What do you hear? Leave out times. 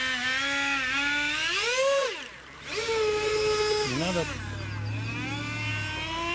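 70 mm electric ducted fan on a model hydroplane boat whining at speed, its pitch following the throttle.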